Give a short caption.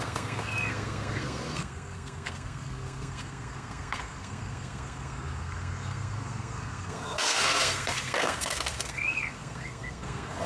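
Skateboard wheels rolling on concrete.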